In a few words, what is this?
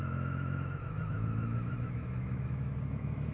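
motorcycle engine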